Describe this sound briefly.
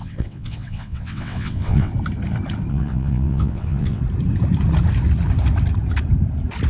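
Water splashing and sloshing in a shallow muddy pool as people wade and scoop and grope with their hands, with many short sharp splashes.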